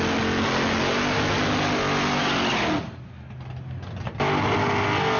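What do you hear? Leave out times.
Chevrolet 454 SS drag truck doing a burnout: the V8 is held at high revs while the rear tires spin and hiss. It runs in three long pulls, dropping off briefly between them.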